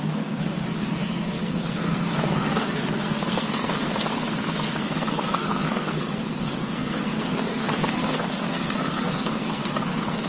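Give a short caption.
Steady high-pitched drone of insects.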